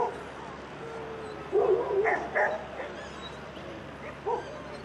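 Dogs barking and yipping in short sharp bursts: a single bark at the start, a quick run of about four barks around two seconds in, and another bark near the end.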